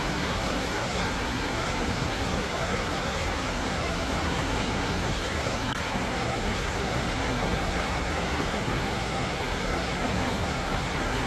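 A steady, even rushing hiss with no rhythm or change in loudness, cutting in abruptly at the start.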